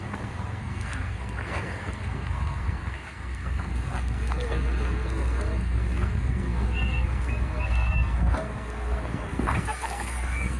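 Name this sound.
wind noise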